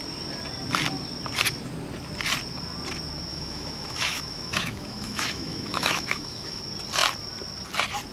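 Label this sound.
chewing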